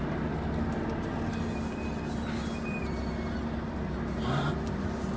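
Volvo FH timber truck's diesel engine running steadily at low revs as the truck creeps along slowly, with a few light rattles.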